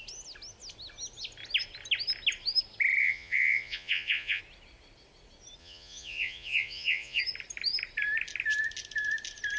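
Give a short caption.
Songbird singing.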